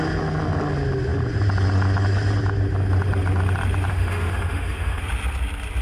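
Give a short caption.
Demolition derby car engine revving up and down, heard from inside the stripped-out cabin, its pitch rising and falling again and again.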